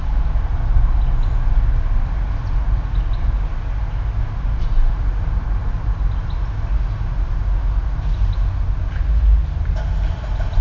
all the mornings of the ... - aug 27 2013 tuesday 08:04
Maribor, Slovenia, 27 August 2013, ~08:00